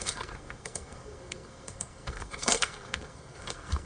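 A few scattered, faint computer keyboard and mouse clicks, the loudest about two and three-quarter seconds in.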